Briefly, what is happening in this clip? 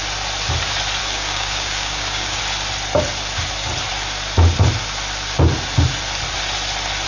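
Chopped onion frying in butter and oil in a pan, a steady sizzle. A few sharp clacks of utensils come through it, from stirring with a spoon and cutting on a board.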